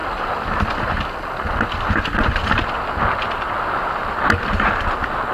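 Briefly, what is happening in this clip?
Mountain bike rolling fast down a dirt trail: steady tyre and wind noise.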